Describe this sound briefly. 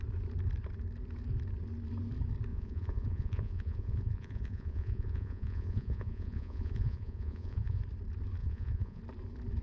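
Bicycle's knobby tyres rolling steadily along a dirt trail, a continuous low rumble with faint scattered ticks of grit and twigs under the tread, heavy with wind buffeting the handlebar camera's microphone.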